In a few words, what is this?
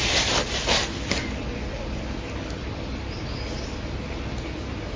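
plastic bag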